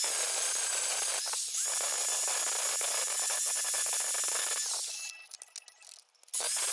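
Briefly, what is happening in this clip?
Angle grinder with an abrasive disc grinding down weld seams on the steel A-pillar of an Opel Manta B, tidying the repair.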